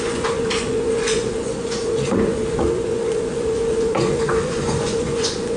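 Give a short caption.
Wooden spoon stirring cooked rice in a metal pot, with several sharp knocks of the spoon against the pot.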